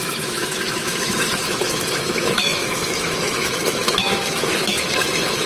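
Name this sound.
frying onions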